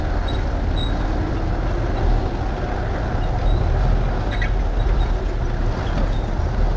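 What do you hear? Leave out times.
Steady low rumble of heavy-equipment diesel engines running.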